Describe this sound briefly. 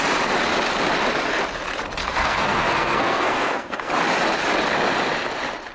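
Head WorldCup Rebels i.Speed alpine skis carving turns down a firm snow piste, their edges scraping the snow in a loud, continuous rush.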